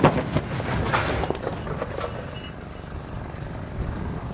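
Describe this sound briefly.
Research rocket exploding after falling back to the ground.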